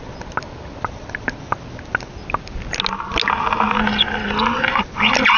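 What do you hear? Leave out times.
Scattered sharp underwater clicks and crackles.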